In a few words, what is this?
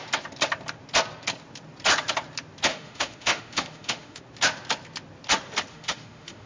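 drill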